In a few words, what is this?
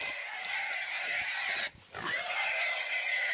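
hog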